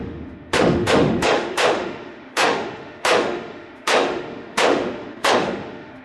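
About ten gunshots from a short AR-style semi-automatic carbine, fired one by one at an uneven pace over about six seconds. Each crack rings off the walls of an indoor range, and the echo then dies away.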